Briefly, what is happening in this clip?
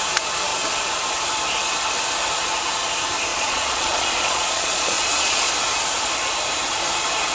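Steady rushing noise of an approaching BR Class 33 diesel locomotive and its 4-TC train, heard from a distance.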